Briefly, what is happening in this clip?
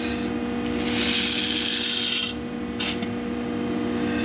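Roasted coffee beans rasping and rustling in dry, scraping surges over a steady motor hum.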